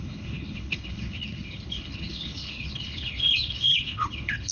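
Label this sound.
bird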